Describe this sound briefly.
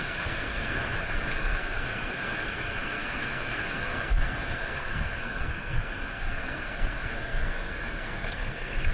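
River water rushing steadily over rocks. A few short low thumps break through it.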